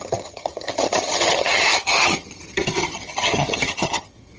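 Cardboard knife boxes and packaging being handled: irregular rustling and scraping, loudest about two seconds in, dying away after about four seconds.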